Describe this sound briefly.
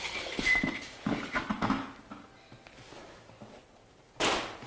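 Chalk line work on drywall.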